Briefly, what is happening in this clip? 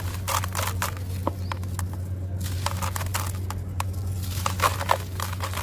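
Dry, gritty sand chunks crushed and crumbled by hand, a dense run of crunching and crackling as the grains fall into a plastic tub, over a steady low hum.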